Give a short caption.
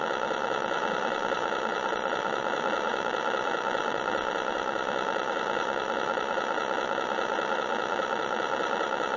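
Simulated truck-engine sound from a radio-controlled model truck's sound module, idling steadily.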